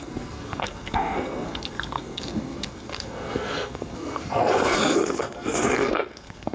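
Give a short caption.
Close-miked chewing and crunching of young-radish (yeolmu) bibimbap, with about four loud slurps of seafood doenjang soup from a spoon.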